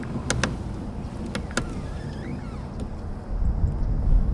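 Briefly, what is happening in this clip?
Fishing tackle and a plastic kayak being handled: scattered sharp clicks and knocks from the baitcasting rod and reel.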